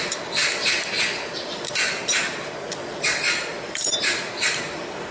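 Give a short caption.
Scooter front brake caliper being worked by hand over the brake disc: a string of light metal clicks, taps and scrapes, with a few sharper clinks.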